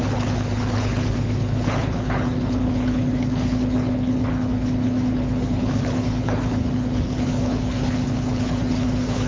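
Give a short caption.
Motor boat engine running steadily at cruising speed, a low drone over the rush of water along the hull.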